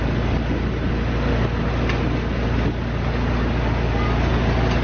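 Ice cream truck idling at close range: a steady low engine hum, with a single brief click about two seconds in.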